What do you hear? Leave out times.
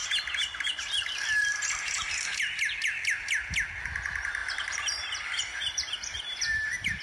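Several small birds chirping and singing continuously in quick, repeated trills.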